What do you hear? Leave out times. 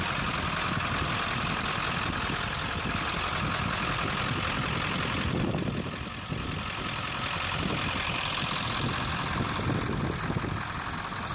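1995 Ford F-250's 7.3-litre Powerstroke turbo-diesel V8 idling steadily, with its level dipping briefly a couple of times.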